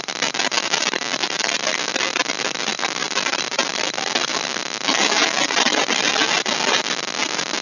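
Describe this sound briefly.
Electric router cutting a deep mortise into wood: a steady harsh noise.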